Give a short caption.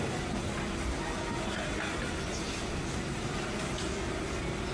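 Busy street-market stall ambience: a steady low rumble of background noise with a few sharp clicks and clatters of dishes and utensils.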